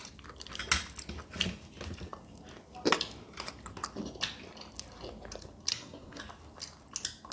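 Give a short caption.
Two children eating Magnum ice-cream bars close to the microphone: licking, biting and chewing make irregular wet smacks and clicks.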